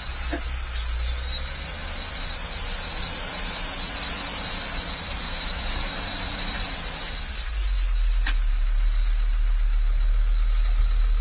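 Motor grader's diesel engine revving under load with a high whistling whine. The whine falls away about seven and a half seconds in as the engine settles back to a low idle rumble.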